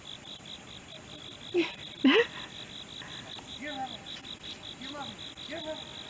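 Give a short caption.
Insects chirping in a high, rapid, even pulse without a break.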